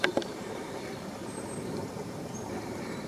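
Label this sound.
bird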